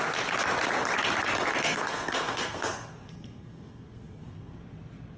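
A small audience clapping, the claps distinct and irregular, dying out about two and a half seconds in.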